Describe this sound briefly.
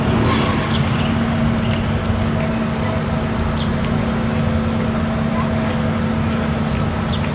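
Steady outdoor background hum with a constant low tone, and a few short faint bird chirps scattered through.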